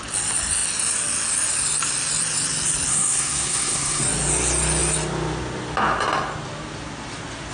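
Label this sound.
toothbrush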